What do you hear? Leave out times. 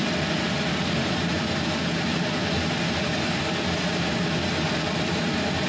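Steady low rushing hum from a stove running on high heat under a large pot of crawfish boil liquid as it comes up to a boil.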